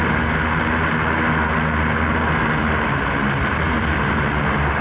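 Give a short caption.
A large homemade multirotor (manned-drone frame) hovering: its electric motors and big propellers give a steady, low, buzzing hum.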